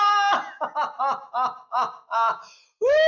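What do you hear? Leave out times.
A man laughing deliberately, for no reason, as a wellness exercise.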